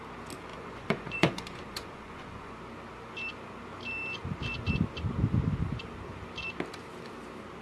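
Multimeter giving short, broken beeps as its probe taps and scrapes a loudspeaker's solder tab, with sharp clicks of probe contact. Midway the speaker itself gives a scratchy low crackle as the meter's current passes through its voice coil, a sign that the repaired tinsel-wire connection works.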